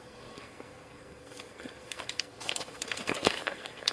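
Sheets of paper rustling and crinkling as they are picked up and handled, starting about one and a half seconds in and growing louder.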